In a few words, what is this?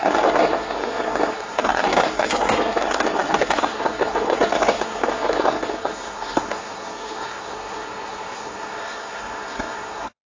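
fireworks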